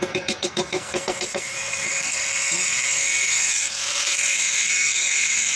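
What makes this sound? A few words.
angle grinder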